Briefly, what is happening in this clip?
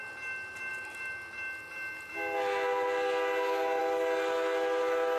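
Amtrak P42DC diesel locomotive's multi-chime air horn sounding two long blasts for the grade crossing as the train approaches.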